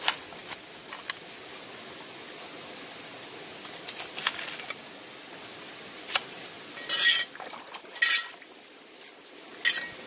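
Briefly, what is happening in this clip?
Steady rush of a shallow stream, with scattered sharp knocks and clicks of a large knife cutting a head of cabbage on a wet rock.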